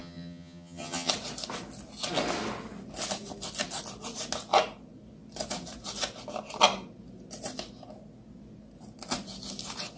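Kitchen knife slicing a red bell pepper into strips on a cutting board: irregular strokes of the blade through the pepper and down onto the board, a dozen or so, with short pauses between them.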